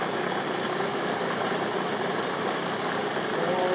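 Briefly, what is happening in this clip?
Electric food processor motor running steadily, its blade mixing a wet batter of tomato, yellow pepper and flaxseed meal.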